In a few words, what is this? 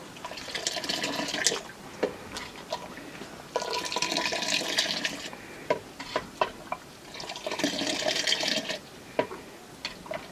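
milk pouring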